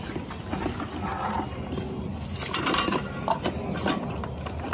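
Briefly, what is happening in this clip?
Irregular small clicks, taps and rustles of a street cobbler handling his hand tools and the sneaker he is stitching, with a few sharper knocks.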